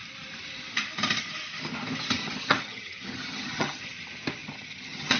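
Hexbug BattleBots remote-control toy robots battling in a plastic arena: a steady low whir of their small motors and spinning weapon, with a scatter of sharp plastic clacks as they hit each other and the arena walls.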